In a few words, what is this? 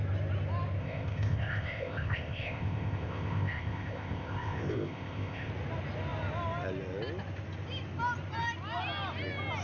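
car engine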